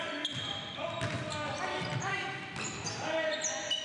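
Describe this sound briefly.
Basketball game sound in a gym: a ball bouncing and dribbling on the court among players' voices and calls, with the echo of a large hall.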